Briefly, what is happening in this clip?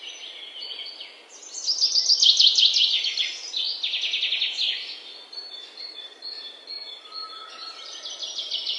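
Birdsong.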